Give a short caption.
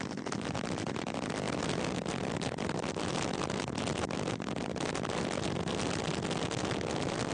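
Scooter wheels rolling fast on asphalt: a loud, steady rolling noise picked up through the tablet pressed against the scooter.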